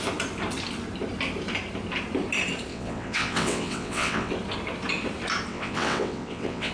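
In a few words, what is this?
cutlery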